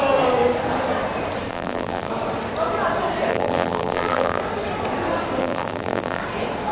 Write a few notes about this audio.
some minutes later... slightly different position